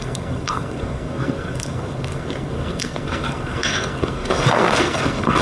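Close mouth sounds of chewing a sauce-dipped boiled potato: soft wet smacks and clicks. About four and a half seconds in, a louder rasping rustle as a paper towel is torn off the roll, with a smaller rustle about a second later.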